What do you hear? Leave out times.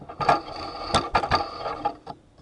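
Handling noise on a workbench as the fiberglass nosebowl and camera are shifted about.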